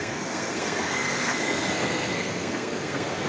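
Steady wash of small surf waves and lapping sea water in the shallows, an even hiss with no distinct breaks.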